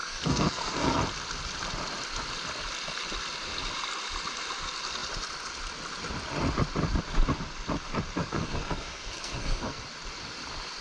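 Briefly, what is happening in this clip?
Small brook running over rocks, a steady rush of water.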